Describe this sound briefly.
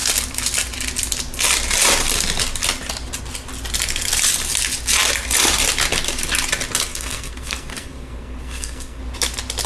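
Foil trading-card pack wrappers crinkling and tearing as Topps Chrome Jumbo packs are ripped open and the cards handled.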